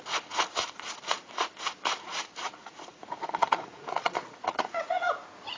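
Husky licking and crunching at the ice of a frozen puddle: a run of crisp clicks and crackles, about three or four a second. Near the end a few short high-pitched tones take over.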